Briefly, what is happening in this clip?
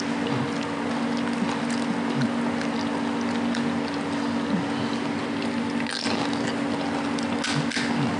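Crisp pani puri shells cracked open with the fingers and crunched in the mouth: a handful of short, sharp crackles over a steady low hum.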